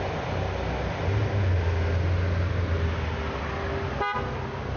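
Ferrari J50's twin-turbo V8 running low and steady as the car rolls by at walking pace, rising slightly about a second in. About four seconds in, a car horn gives one short toot.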